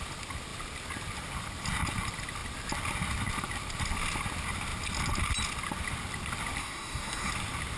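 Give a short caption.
Mountain bike rolling down a dirt singletrack: a steady low rumble of tyres on dirt and wind on the camera's microphone.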